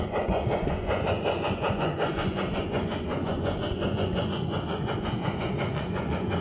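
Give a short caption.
LGB G-gauge model of a Saxon IV K narrow-gauge steam locomotive running, its sound module giving a steam chuff that quickens as the engine gathers speed.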